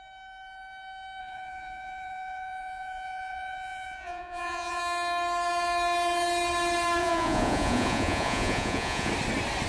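Express train's electric locomotive sounding a long horn blast as it approaches at about 130 km/h. The horn changes note about four seconds in and drops in pitch as the locomotive passes, a few seconds later. Then comes a loud rush and clatter of the coaches going by at speed.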